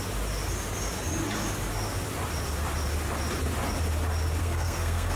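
A chirping insect, a high thin chirp repeating evenly about twice a second, over a steady low hum.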